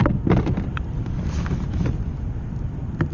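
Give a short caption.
Steady low rumble with scattered clicks and knocks from handling a striped bass in a kayak.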